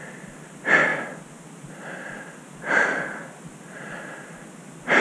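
A man breathing hard, out of breath from climbing uphill through deep snow: three loud exhales about two seconds apart, with quieter inhales between.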